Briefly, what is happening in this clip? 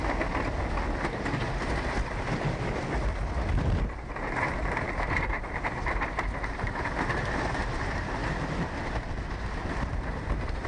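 Wooden roller coaster train running at speed through its structure.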